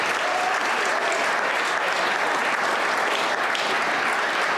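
Roomful of seated dinner guests applauding, steady clapping throughout.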